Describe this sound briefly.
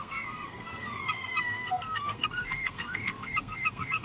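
A flock of birds calling over one another in fast runs of short, repeated calls.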